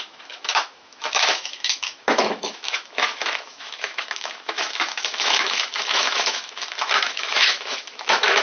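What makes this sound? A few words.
plastic wrap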